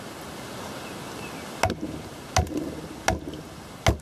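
Wooden baton striking the spine of an Ontario RTAK II knife blade wedged in a log, driving it down to split the wood: three sharp knocks, less than a second apart, in the second half.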